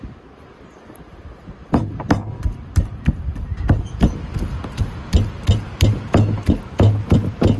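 A meat cleaver chopping raw fat on a wooden stump chopping block: a steady run of sharp chops, roughly three a second, starting about one and a half seconds in and stopping near the end.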